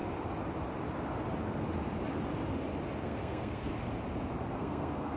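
Steady low rumbling ambient noise with no distinct event.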